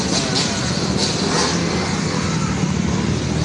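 Several dirt bike engines running and revving at once, one carrying a rider through a wheelie.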